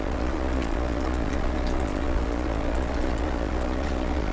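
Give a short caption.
Fish balls and meatballs deep-frying in hot oil in an aluminium pot, a steady sizzle full of fine crackles as they are stirred with chopsticks. A steady low hum runs underneath.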